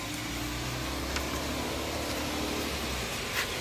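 Recycling truck's engine running at a distance, a low steady hum that fades out a little after three seconds in, with a few faint clicks.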